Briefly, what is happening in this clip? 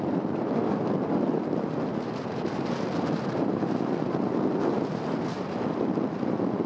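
Steady wind rush over the microphone from a moving moped, mixed with its road and engine noise.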